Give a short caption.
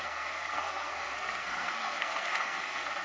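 Steady rush of water pouring over a concrete weir.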